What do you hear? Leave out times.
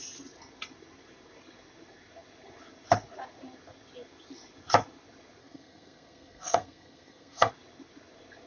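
Chinese cleaver chopping through winter melon onto a wooden chopping board.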